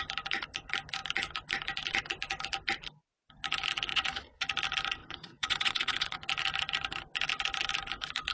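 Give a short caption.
Keychron Q1 aluminium 75% mechanical keyboard with stock Gateron Phantom Red linear switches being typed on quickly, in runs of keystrokes broken by several short pauses. The board is unmodded, which the owner calls hollow and pingy.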